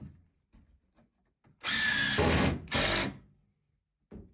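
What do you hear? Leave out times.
DeWalt cordless impact driver driving screws into timber framing in short runs.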